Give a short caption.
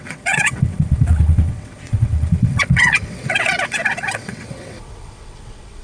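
Soundtrack of a VHS tape playing through a TV's speakers, picked up across the room: uneven rumbling bursts with brief higher flares.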